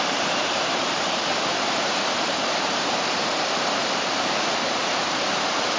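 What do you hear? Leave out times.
Kaveri river waterfall tumbling in steps over rock ledges: a steady, unbroken rushing of water, strong in the hiss and weak in the low rumble.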